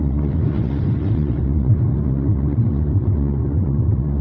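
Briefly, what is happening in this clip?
A car driving, heard from inside the cabin: a steady low rumble of engine and road noise.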